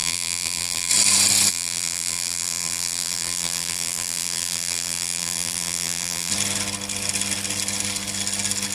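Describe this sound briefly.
Vintage Märklin H0 model train running on metal M-track, its motor and wheels rattling over a steady hum.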